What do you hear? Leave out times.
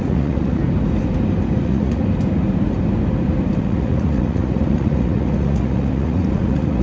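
Airbus A320neo (CFM LEAP-1A engines) cabin noise: a steady rumble of engines and airflow.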